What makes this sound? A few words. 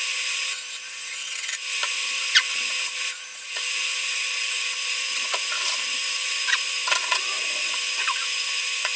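tool handling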